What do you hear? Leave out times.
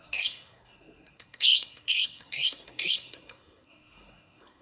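Fischer's lovebird calling: loud high chirps in quick clusters of three or four, with runs of soft rapid ticking between them.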